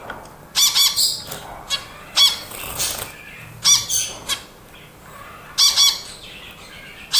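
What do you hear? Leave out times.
Small white pet finches calling.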